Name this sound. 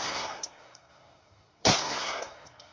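gunshot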